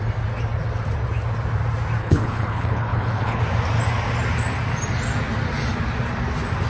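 A steady low hum runs throughout, with a single sharp knock about two and a half seconds in.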